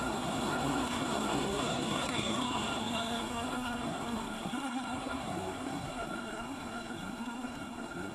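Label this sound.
tram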